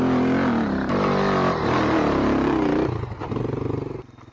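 Trail motorcycle engine revving hard under load as the bike climbs a steep muddy slope, its pitch rising and falling. It drops away suddenly about four seconds in.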